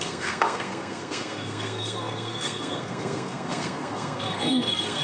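Steady background noise with a few light clicks about half a second in, and a faint high-pitched whine that comes twice.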